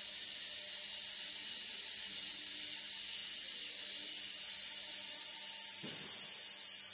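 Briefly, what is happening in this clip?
Handheld fiber laser welder running a seam on sheet metal.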